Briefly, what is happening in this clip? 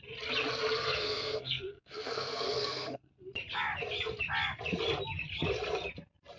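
Milk squirting into a steel pail as a cow is milked by hand.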